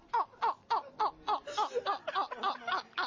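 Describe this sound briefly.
Men laughing hard.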